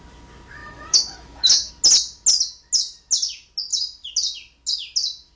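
A pet canary chirping: a run of about a dozen sharp, high notes, each falling in pitch, nearly three a second, starting about half a second in and stopping near the end.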